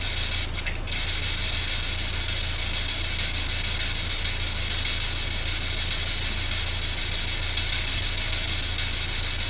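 P-SB7 spirit box sweeping radio bands, giving a steady loud hiss of static that briefly drops out about half a second in, over a low electrical hum.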